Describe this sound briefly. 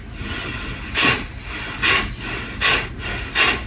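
A man doing Kapalbhati breathing.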